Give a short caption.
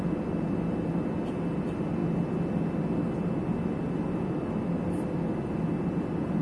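Steady cabin noise of a Boeing 737 airliner in cruise: an even rush of engine and airflow noise with a constant low hum.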